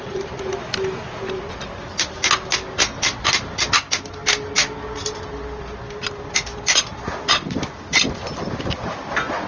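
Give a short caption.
Hand hammer striking rivets on a Mercedes-Benz brake shoe while new brake lining is riveted on.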